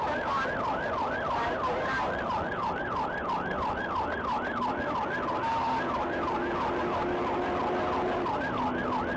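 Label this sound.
siren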